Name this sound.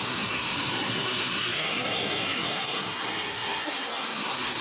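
waterfall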